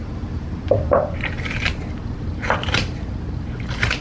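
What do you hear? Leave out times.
Kitchen knife slicing a block of tofu on a wooden cutting board.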